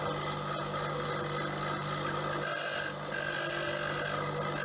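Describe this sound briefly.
Bench grinder running with a steady motor hum while a dull drill bit is sharpened on the grinding wheel.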